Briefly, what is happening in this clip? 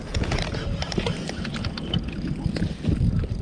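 Irregular knocks and clicks of handling, over a low rumble of wind on the microphone.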